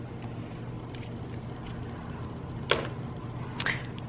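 Hands handling a paper planner and stickers: a few light taps and rustles, the loudest about three seconds in, over a steady low hum.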